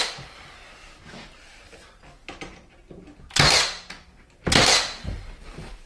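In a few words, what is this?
nail gun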